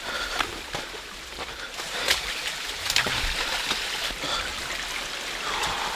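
Water trickling, with footsteps splashing and squelching down a wet, muddy track and a few sharp clicks.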